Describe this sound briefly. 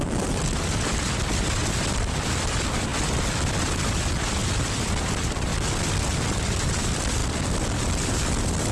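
Wind rushing over the camera microphone on a moving BMW R1200 GS Adventure motorcycle, mixed with its boxer-twin engine and tyre noise.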